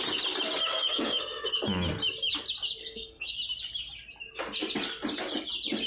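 Young native chicken chicks peeping: many rapid, high, downward-sliding peeps. They thin out in the middle and pick up again near the end.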